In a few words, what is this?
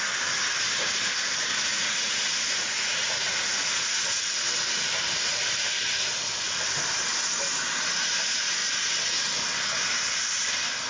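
steam locomotive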